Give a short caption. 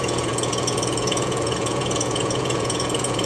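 Electric vacuum pump running steadily with a constant motor hum, evacuating a sealed bell jar.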